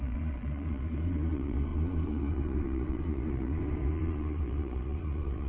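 Deep, steady rumbling ambient noise of the kind used for sleep and space-drone soundscapes. A low rushing layer swells in just above the rumble at the start, with faint steady tones higher up and nothing high-pitched.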